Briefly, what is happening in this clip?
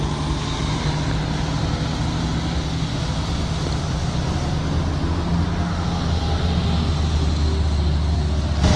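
Steady low rumble of road and engine noise from a vehicle travelling along a highway amid truck traffic.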